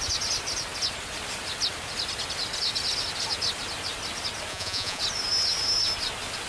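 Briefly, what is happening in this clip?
Baya weavers chattering at their nests.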